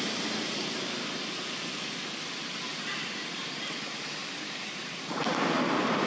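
Steady outdoor background hiss with no distinct source, jumping suddenly louder about four and a half seconds in, where a single sharp click is heard.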